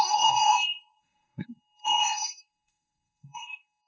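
Phone sounding an Amber Alert: the wireless emergency alert tone, two harsh pitches held together. It sounds once long and cuts off about a second in, then repeats in two shorter, fainter blasts, the last near the end.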